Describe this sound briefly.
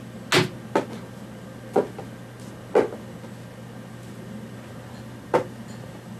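A kitten playing with a feather wand toy: about eight short, sharp taps and swishes at irregular intervals, over a faint steady low hum.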